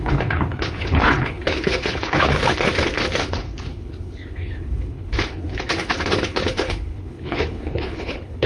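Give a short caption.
Cat litter pellets poured from a Makita cordless vacuum's plastic dust cup into a plastic litter box, a faint clatter of many small pellets landing.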